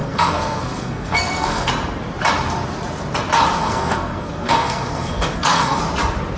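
Cable machine weight stack clanking with each repetition of a straight-arm pulldown, one short metallic clink about once a second, each ringing briefly.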